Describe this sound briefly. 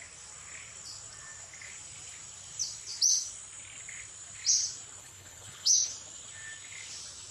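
Tree-canopy ambience.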